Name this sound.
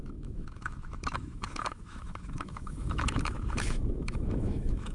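wind noise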